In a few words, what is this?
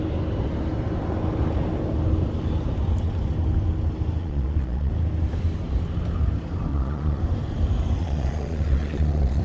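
rumble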